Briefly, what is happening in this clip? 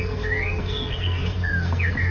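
Several birds chirping, with many short rising and falling notes that overlap one another, over a steady low hum.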